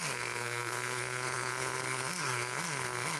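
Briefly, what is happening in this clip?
Traxxas TRX 2.5 two-stroke nitro engine in a T-Maxx RC truck, idling steadily.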